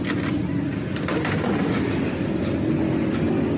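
Sharp metallic clicks and clinks of hand tools being handled on a steel bench: a tap wrench, a thread tap and bolts. There are two near the start and a quick run of clinks about a second in, over a steady low background rumble.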